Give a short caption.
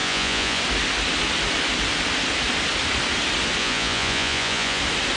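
Water pouring over a concrete dam spillway and splashing into the pool below: a steady, even rush of falling water.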